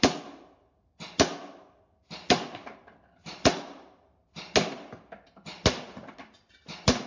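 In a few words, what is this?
airsoft gun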